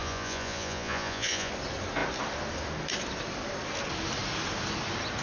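Outdoor city background noise with a low steady rumble, broken by two sharp clicks about a second and a half apart.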